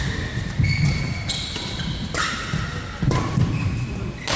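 Badminton play: rackets hitting the shuttlecock with sharp knocks, the loudest near the end, among the thud of footsteps and brief high squeaks of sneakers on the court mat.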